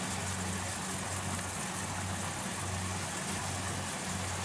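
Farm machinery engine running steadily at working speed, a low drone that swells and eases about once a second, with an even hiss above it.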